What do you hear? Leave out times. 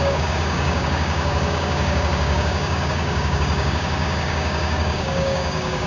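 Scania L94UB single-decker bus heard from inside the passenger saloon.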